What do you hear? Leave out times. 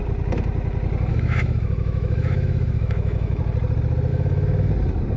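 Motorcycle engine running while the bike is ridden along at road speed. Its pitch rises and falls a little past the two-thirds mark, and a few brief clicks sound just before that.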